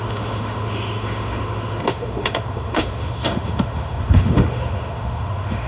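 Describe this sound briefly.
Several sharp clicks and knocks at irregular intervals over a steady low hum.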